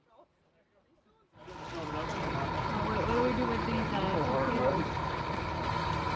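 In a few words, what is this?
background noise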